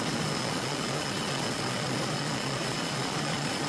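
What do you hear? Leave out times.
The twin Scania 12-litre six-cylinder diesels of a high-speed prototype powerboat running steadily under way, in a dense rushing noise with a steady low drone and a thin high whine over it.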